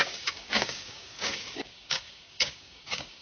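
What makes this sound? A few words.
hoe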